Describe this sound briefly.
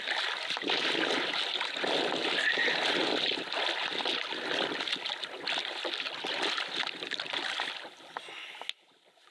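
Paddle strokes in lake water from a small paddled boat: repeated splashing and dripping.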